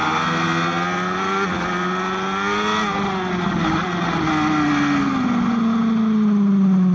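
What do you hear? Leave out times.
Kawasaki ZX-10RR inline-four superbike engine at racing speed, heard on board.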